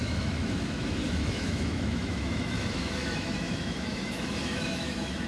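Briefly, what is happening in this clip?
Double-stack intermodal freight train rolling past: well cars loaded with shipping containers, their steel wheels giving a steady, low rumble on the rails.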